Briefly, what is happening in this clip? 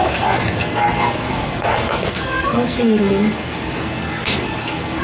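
An animal calling several times, short cries that rise and fall in pitch.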